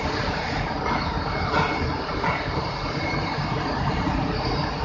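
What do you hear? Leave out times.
Steady, loud din of sugar-mill machinery running, with electric motors and pumps turning, a faint steady whine over it and a few light knocks.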